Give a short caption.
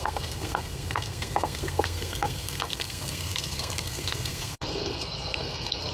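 Chopped garlic frying in hot soybean oil in a metal pot.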